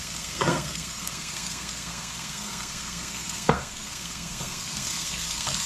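Thin top round steaks and sliced onions sizzling steadily in a hot frying pan. There are two short knocks on the pan, about half a second in and again near three and a half seconds in.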